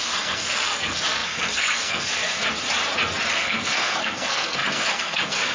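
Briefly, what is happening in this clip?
Fully pneumatic stencil cleaner running: a steady hiss of compressed air and spraying cleaning liquid inside its stainless-steel cabinet.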